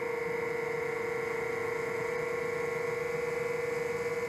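7-inch FPV quadcopter's brushless motors and propellers whining at a steady pitch in flight.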